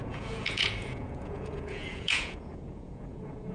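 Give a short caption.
Painting supplies being handled: a few light clinks and taps of hard objects.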